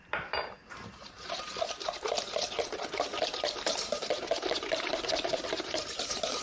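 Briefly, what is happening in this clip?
A small wire whisk beating a thick sauce in a stainless steel mixing bowl: a fast, continuous run of metallic scraping and ticking, with a faint steady ring from the bowl.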